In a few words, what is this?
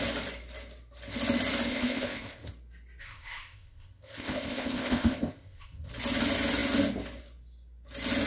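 sewing machine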